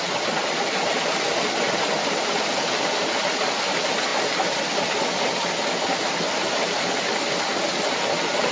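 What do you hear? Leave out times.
Rock crushing plant machinery running with a steady, noisy sound.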